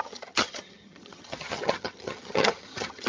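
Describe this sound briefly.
Handling noise as an office chair is wrestled out of a vehicle's cargo area and carried off: scattered knocks, clunks and rustling.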